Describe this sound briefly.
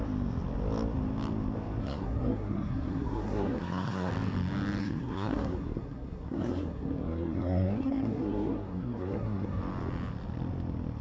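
Motocross bike engine revving hard under race load, its pitch repeatedly climbing and dropping through the gears and on and off the throttle, heard from the rider's helmet.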